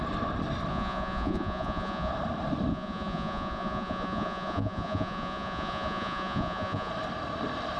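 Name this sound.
rocket fire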